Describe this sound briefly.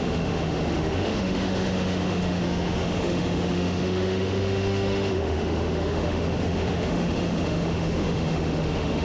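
BMW HP2 Sport's boxer-twin engine pulling steadily on the move, with a constant rush of wind and road noise on an onboard microphone.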